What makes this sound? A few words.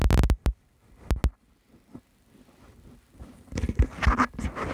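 rustling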